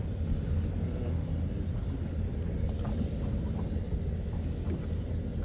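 Steady low rumble of a boat motor running, with an even hum and no change in speed.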